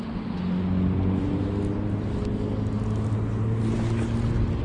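A motor engine running steadily: a low drone of several held pitches that grows louder over the first second, then holds.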